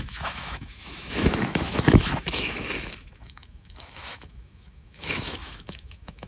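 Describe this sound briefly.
Tissue paper crinkling and rustling as it is handled, along with the cotton dust bag's fabric.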